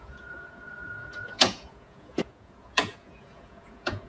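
Three sharp clicks, the second and third under a second apart, over faint room tone. A faint steady high tone sounds for about a second before the first click.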